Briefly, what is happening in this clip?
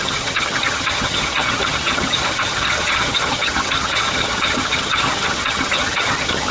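Small water lapping against the boat's hull, heard through an action camera's waterproof housing as dense, irregular ticking and light patter.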